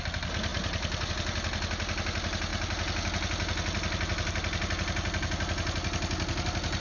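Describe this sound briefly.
Swaraj 717 mini tractor's single-cylinder diesel engine running steadily while pulling a loaded trailer. It grows a little fainter as the tractor moves off.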